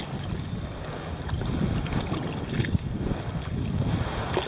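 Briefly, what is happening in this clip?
Wind on the microphone and water splashing against a sea kayak's hull as it is paddled, with short splashes from the paddle strokes.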